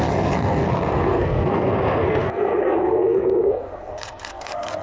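F-16 fighter jet's engine roar in a flying display, loud and rough at first. About halfway through the sound changes abruptly to a humming drone, then drops to a quieter, more distant jet sound with a few short crackles near the end.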